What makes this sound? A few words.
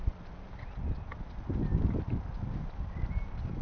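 wind noise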